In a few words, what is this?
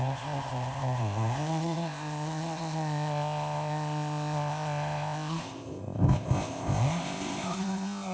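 chainsaw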